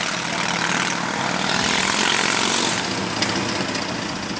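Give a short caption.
Harley-Davidson Sportster Forty-Eight's air-cooled 1200 cc V-twin running in traffic alongside, heard from inside a moving car over the car's own road noise. The bike is too loud, a sign of a modified exhaust.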